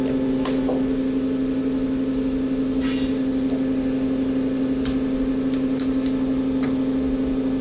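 Steady electrical hum of running equipment, with a few light clicks and taps as the metal orbital weld head is opened and a steel tube is handled in it.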